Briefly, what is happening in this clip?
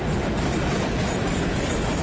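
Empty Norfolk Southern coke hopper cars of a freight train rolling past: a loud, steady noise of steel wheels running on the rails.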